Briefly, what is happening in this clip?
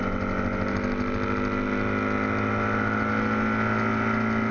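Racing motorcycle engine running hard at high revs, heard from an onboard camera with wind noise.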